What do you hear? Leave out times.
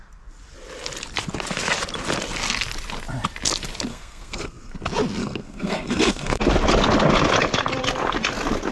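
Mountain bike descending a rocky trail: an uneven clatter of tyres knocking over loose stones and rock steps, with the bike's chain and frame rattling.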